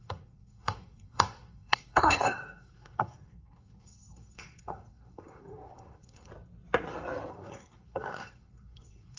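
Kitchen knife chopping soft cooked peaches on a wooden cutting board: irregular knocks of the blade on the board, with a louder clatter about two seconds in. In the second half the blade scrapes the diced fruit across the board.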